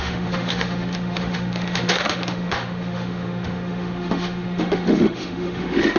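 Kitchen handling noises: scattered light clicks and knocks of packaging and dishes being picked up and set down over a steady low hum, with a busier clatter near the end.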